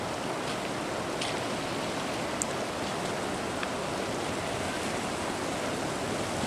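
Steady rush of a swollen, muddy stream in flood.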